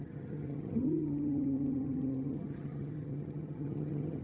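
A steady low engine-like drone, with one held tone that starts about a second in, drifts slightly down and stops after about a second and a half.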